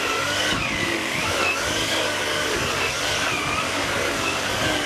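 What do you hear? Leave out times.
Brush cutter's small petrol engine running, driving a home-made rotary weeding disc through weeds and mud between rice rows.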